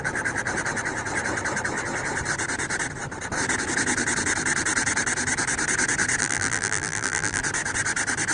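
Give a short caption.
Yellow Sharpie marker scribbling rapidly back and forth on drawing-pad paper, filling in a large area.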